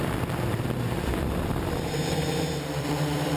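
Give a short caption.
Hexacopter's six brushless electric motors and propellers running in flight, heard from a camera mounted on the craft: a loud steady whir with a hum and rushing noise.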